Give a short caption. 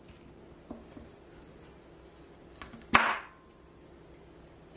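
Knife chopping broccoli on a wooden cutting board.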